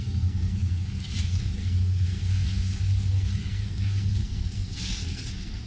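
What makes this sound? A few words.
engine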